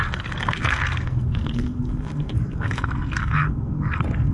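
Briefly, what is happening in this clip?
Mallard ducks quacking.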